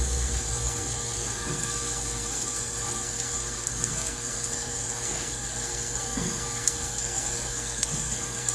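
Steady background hum with a faint high hiss and a few faint ticks; no distinct loud event.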